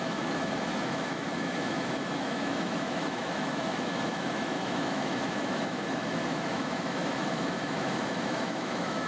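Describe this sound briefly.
Helicopter in flight heard from inside the cabin: a loud, steady rumble of rotor and engine with several constant whining tones over it.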